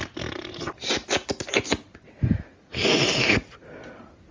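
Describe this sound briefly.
A person making slurping drinking noises with the mouth to act out a toy drinking, in three long pulls, with small clicks and knocks from a plastic cup being handled between them.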